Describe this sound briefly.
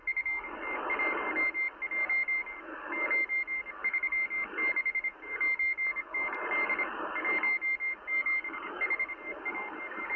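Russian M12 spy station's Morse code message received on a Kenwood R-1000 shortwave receiver at 14451 kHz.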